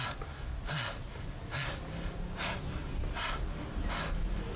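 A cyclist breathing hard while riding, about one loud breath every 0.8 seconds, over a low rumble of wind and road noise.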